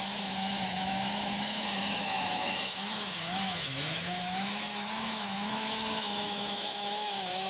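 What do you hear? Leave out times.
Rotary sander with a 36-grit hook-and-loop disc stripping rust and paint from a steel truck bumper.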